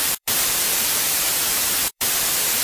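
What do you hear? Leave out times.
Television static.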